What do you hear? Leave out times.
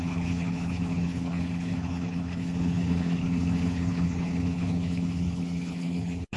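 Self-propelled combine harvester at work cutting standing wheat.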